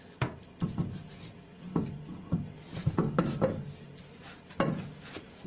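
A car's alloy wheel and tyre knocking and scraping against the hub and wheel arch as it is lifted into place and shifted to line up on the hub: a series of irregular clunks, most of them about two and a half to three and a half seconds in, with another near the end.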